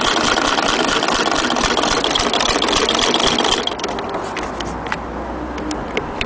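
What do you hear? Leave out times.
1902 Singer 48K hand-crank sewing machine stitching through fabric: a few slow turns with single clicks.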